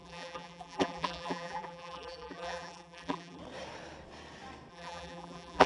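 Floor hockey sticks clacking against the ball and the wooden gym floor: a few separate sharp cracks, then a quick flurry of louder hits near the end as players battle for the ball.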